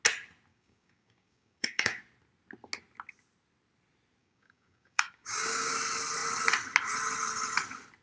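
A few light clicks as the motor's wire is plugged in. About five seconds in, a LEGO electric motor starts whirring steadily as it drives the gate through a worm gear. It stops briefly near the end, then starts again.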